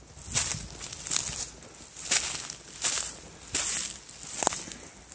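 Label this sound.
footsteps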